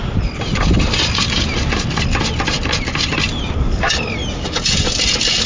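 Metal beach sand scoop digging into wet sand and sifting it: gritty scraping and rattling, a heavy thump about half a second in, and a hissing rush of sand sifting out near the end, over a steady low rumble.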